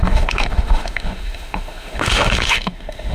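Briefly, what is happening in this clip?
Water moving around a submerged camera as it is swept through lake water: irregular muffled knocks and bumps with gurgling and sloshing.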